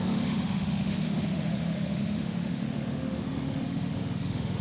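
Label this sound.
engine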